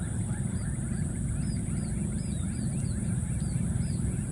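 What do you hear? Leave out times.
Many short chirping animal calls over a steady low rumble and a constant high hiss.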